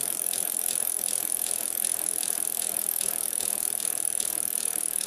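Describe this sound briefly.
Bicycle freewheel ratchet ticking rapidly and steadily as the wheel coasts, over a steady hiss.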